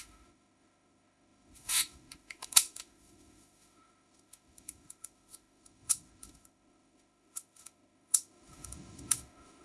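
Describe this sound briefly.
Master Lock 178D brass code-wheel padlock being worked with a thin pick: irregular small clicks and ticks as the number wheels are turned and probed.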